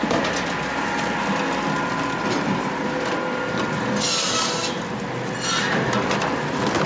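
Japa 700 firewood processor running off a tractor's PTO, a steady machine din with repeated wooden knocks as split firewood pieces tumble through. About four seconds in the circle saw cuts through a log, a brief high hiss over the din.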